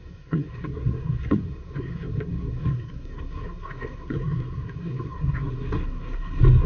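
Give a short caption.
Water splashing and slapping against the hull of a small wooden Optimist sailing dinghy under way, with wind buffeting the microphone.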